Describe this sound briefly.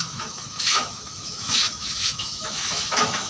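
Scattered knocks, clicks and rustles of handling at irregular intervals, over a steady background hiss and hum.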